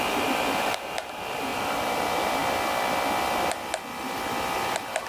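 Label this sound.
keypad button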